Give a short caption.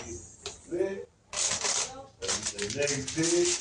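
A man talking in a small room, with brief clicks and rustles between his words.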